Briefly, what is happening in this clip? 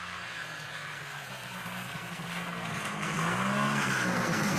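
Ski-Doo Tundra snowmobile's two-stroke engine running as it rides across the ice, its pitch rising and falling with the throttle.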